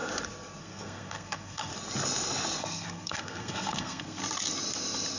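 Small screwdriver loosening laptop mainboard screws: a few faint, scattered clicks and small scrapes of the tip on the screw heads, the sharpest about four seconds in.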